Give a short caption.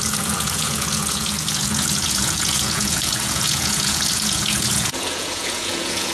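Bath tap running full into a filling bathtub, the stream splashing into the water already in the tub.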